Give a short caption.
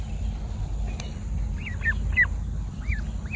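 Ducklings peeping: many short, high chirps coming in scattered clusters, over a steady low rumble.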